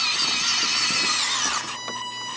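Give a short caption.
Electric drive motor and gearbox of a radio-controlled scale Schwimmwagen amphibious car whining as it drives across a wooden deck and climbs a ramp.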